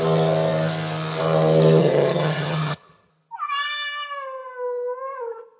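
A wasp's wings buzzing steadily for about three seconds, stopping suddenly. Then a kitten gives one long meow that sinks in pitch.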